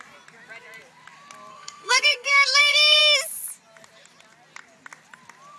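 A woman's loud, high-pitched cheering shout, held at one pitch for about a second and a half, starting about one and a half seconds in, over faint background chatter.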